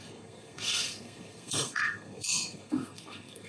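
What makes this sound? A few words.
paintbrush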